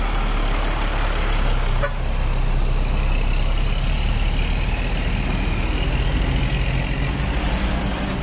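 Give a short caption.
Tour buses' diesel engines running as the coaches drive past close by, one after another.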